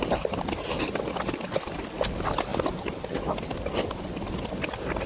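A person chewing mouthfuls of shawarma close to the microphone, with scattered small wet mouth clicks.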